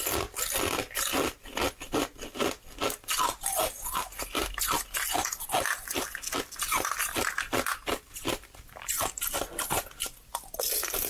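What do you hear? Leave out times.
Thin clear ice being bitten and chewed, a rapid, irregular run of sharp crunches and cracks with a couple of short pauses.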